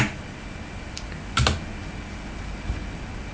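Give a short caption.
Computer keyboard being typed.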